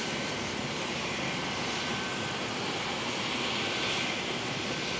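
Military helicopter turbine engines running steadily on the ground, a continuous rush of noise with a thin high whine.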